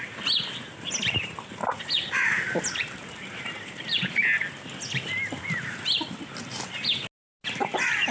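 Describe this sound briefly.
A flock of hens with a rooster clucking while they feed, many short overlapping calls.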